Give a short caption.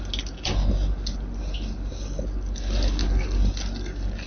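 Close-miked eating of crisp-skinned roast suckling pig (lechon de leche): crunching, biting and chewing, with hands pulling the meat apart.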